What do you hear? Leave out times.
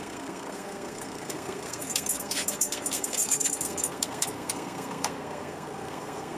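Small boat's outboard motor running steadily at low speed.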